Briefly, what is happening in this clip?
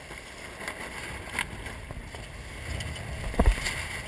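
Wind buffeting the microphone and water rushing and splashing along the hull of a 470 sailing dinghy under way on choppy water. Two sharp knocks cut through.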